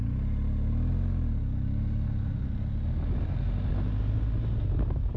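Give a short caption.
BMW R 1250 GS boxer-twin motorcycle engine running steadily while riding a gravel track, its tyres crackling over loose stones, with heavy wind buffeting on the helmet camera's microphone.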